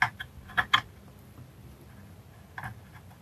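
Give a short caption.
Scattered light clicks and taps in small clusters.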